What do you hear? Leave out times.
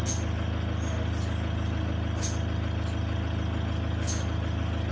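A single-deck bus's diesel engine running steadily, heard from inside the passenger saloon.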